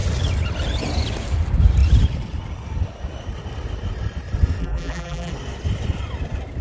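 Electric RC scale crawler truck driving over a leaf-covered dirt trail: a faint motor and gear whine with the rustle and bumps of its tyres.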